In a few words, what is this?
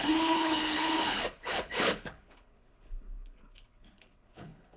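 cordless drill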